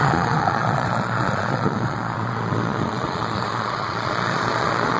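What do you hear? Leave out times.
Vehicles driving past on a wet road, tyres hissing.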